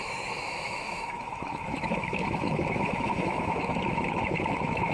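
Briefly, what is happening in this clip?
Scuba regulator breathing heard underwater.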